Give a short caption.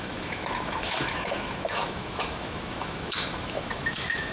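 Eating sounds: scattered light clicks and clinks of utensils against a ceramic bowl, some with a brief ring, amid soft mouth noises of chewing.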